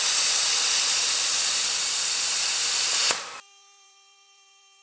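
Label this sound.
plasma cutter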